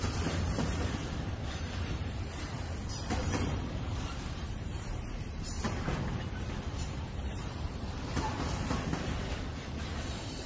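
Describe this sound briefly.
Double-stack intermodal freight train rolling past: a loud, continuous rumble of steel wheels on rail as the container well cars go by.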